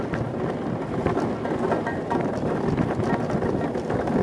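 Monotype XV ice yacht running at about 35 knots: a steady rushing rumble of the runners over the ice, dotted with many sharp clicks and cracks, mixed with wind buffeting the microphone.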